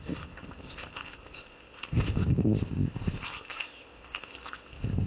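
Wet mud and shallow water squelching and splashing as bare hands dig and grope through a muddy puddle. Wind gusts on the microphone make a low rumble that swells about two seconds in.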